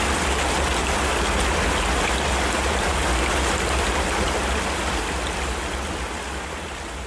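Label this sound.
background noise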